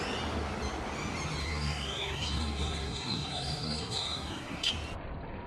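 Birds chirping over the low hum of a vehicle that fades away, with one sharp knock about four and a half seconds in.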